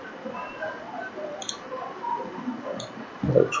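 Light computer mouse clicks over faint room noise, a couple of isolated ones and then a louder cluster near the end.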